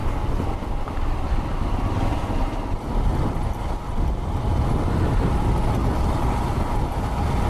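Royal Enfield Himalayan's 411 cc single-cylinder engine running steadily while riding, mixed with a low, fluctuating wind rumble on the microphone.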